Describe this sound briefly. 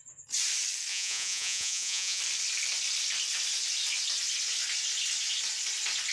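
Sliced spiny gourd and bitter gourd stir-frying in hot oil in a pan, a steady loud sizzle with stirring.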